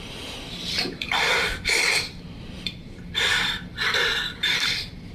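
A young man crying: several ragged, noisy sobbing breaths and sniffs in quick succession, with no words.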